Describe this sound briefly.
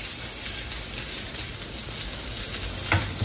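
Food sizzling and frying in a hot pan while being stirred, with several sharp clicks of the utensil against the pan.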